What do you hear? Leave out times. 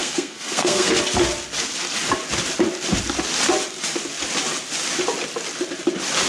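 Plastic garbage bags rustling and crinkling as gloved hands rummage through them and pull items out, with a few dull bumps.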